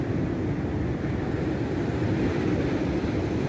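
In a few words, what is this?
ocean waves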